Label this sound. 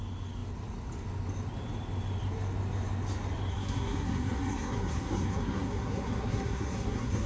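train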